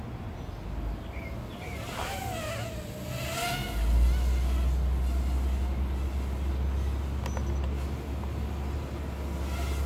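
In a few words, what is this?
quadcopter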